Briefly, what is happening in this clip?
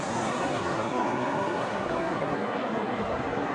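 Jet airliner engines running loud and steady as a narrow-body jet rolls out after touchdown.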